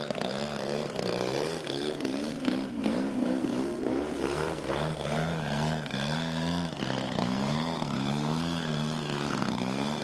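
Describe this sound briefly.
Engine and propeller of a radio-controlled aerobatic model airplane in flight, the pitch rising and falling with throttle changes and fly-bys.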